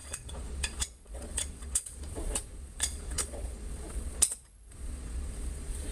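Irregular metallic clicks and clacks of small hardware being worked by hand, about two a second, with the sharpest click near the end, over a steady low hum.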